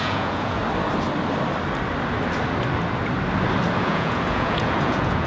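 Steady street traffic noise, the even rush of passing vehicles.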